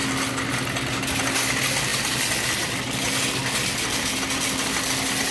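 Wire shopping cart rolling and rattling as it is pushed across a hard store floor: a steady rumble with a faint hum underneath.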